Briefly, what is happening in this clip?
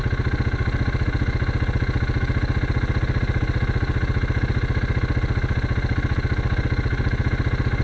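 Quad ATV engine idling steadily, close by, with an even low pulse and no revving.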